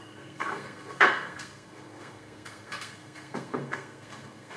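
Scattered knocks and clicks of a kitchen trolley's parts being handled while its screws are taken out and it is put together, with the sharpest knock about a second in.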